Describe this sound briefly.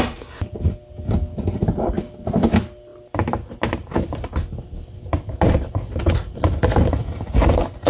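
Irregular clicks and light knocks of a hand screwdriver working small screws out of the bumper cover's edge at the plastic wheel-well liner.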